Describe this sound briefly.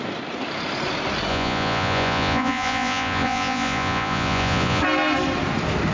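Lorry air horns blasting over the engine noise of trucks driving off.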